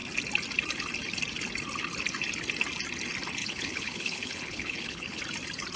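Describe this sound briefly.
Water trickling steadily over the stones into a shallow pebble-bottomed bird pond.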